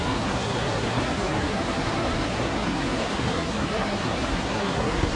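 Waterfall close by: a loud, steady rush of falling water, even and unbroken.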